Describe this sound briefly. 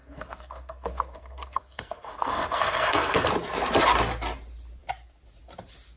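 A cardboard Funko Pop box and its clear plastic insert being handled and opened: light clicks and rustling.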